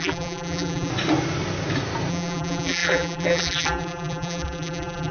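Glass lid of a metal cooking pot being lifted off, clinking against the pot's rim: a handful of sharp clinks, two of them close together about two and a half seconds in and another pair shortly after, over a steady low hum.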